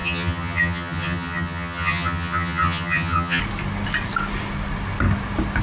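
Coffee and sugar water sloshing faintly in a glass jar as the jar is swirled to dissolve the sugar, with many small liquid plinks. The jar is set down on a wooden table with a single dull knock near the end.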